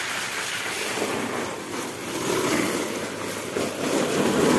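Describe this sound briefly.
Water spraying from a garden hose onto a nylon tent's groundsheet and walls, a steady hiss and splatter as the tent is rinsed.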